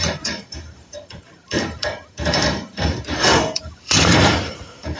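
Tin snips cutting galvanized welded wire mesh: scattered small clicks and rattles of the mesh, with one sharp, loud snap of a wire being cut about four seconds in.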